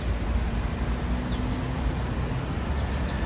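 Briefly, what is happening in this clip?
Street ambience: a steady low rumble of wind and passing car traffic.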